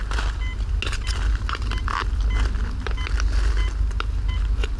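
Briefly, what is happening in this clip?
A corroded metal find, a knife blade in a metal tube, handled in gloved hands: scattered metallic clicks and light scrapes with rustling, over a steady low rumble.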